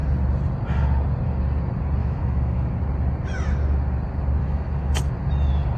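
A golf club chipping a ball off the grass: one sharp click about four and a half seconds in. Birds call now and then over a steady low rumble.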